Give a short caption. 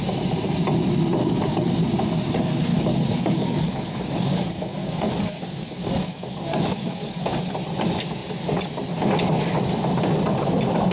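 Miniature steam locomotive hissing steam.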